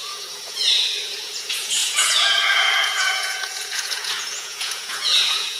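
Animal calls: several short, high calls that slide down in pitch, and a longer call with several tones held from about two to three and a half seconds in.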